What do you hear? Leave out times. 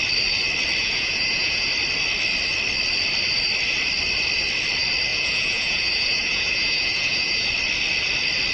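Steady chorus of crickets and other insects, trilling high and continuously.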